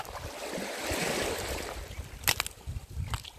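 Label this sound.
waves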